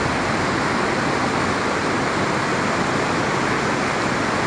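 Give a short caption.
Steady rushing of a shallow river over rocks, mixed with the running of a Cat 320D long-reach excavator's diesel engine.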